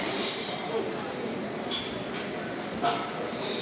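Gym ambience with background voices and three sharp metallic clinks of weights, about a second apart, the last the loudest and briefly ringing.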